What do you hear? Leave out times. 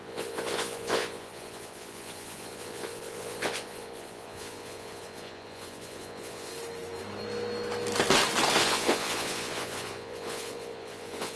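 Shark upright vacuum running with a steady motor hum while its brushroll sucks up small pieces of cardboard from carpet, the debris rattling and crunching through the head in scattered clicks.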